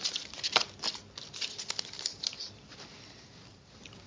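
Paper being handled: a quick run of crinkles and rustles that dies away about three seconds in.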